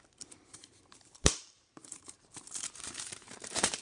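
Tape and clear plastic wrap being peeled off a cardboard headphone box and crinkled in the hand. Scattered small clicks come first, then one sharp click about a second in, then crinkling that gets louder and denser over the last two seconds.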